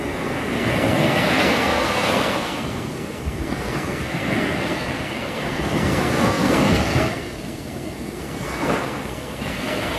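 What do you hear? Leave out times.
Small waves breaking and washing up a sandy beach.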